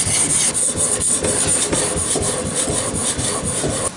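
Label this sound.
plane iron sharpening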